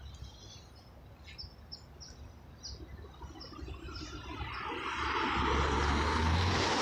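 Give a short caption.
Car traffic at a busy intersection.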